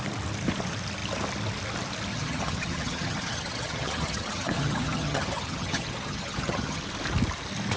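Steady hiss of running water, like a small stream or trail runoff, with a few scattered soft footfalls on the wet, muddy trail.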